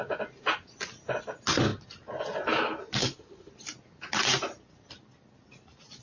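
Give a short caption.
Intermittent rustling and sharp clicks of trading-card packs being handled: a plastic cello-pack wrapper crinkling and cards knocking, with short quiet gaps between.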